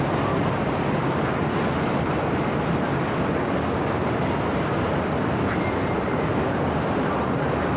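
Steady rushing noise of waves and wind, even throughout, with no distinct engine tone or sudden sounds.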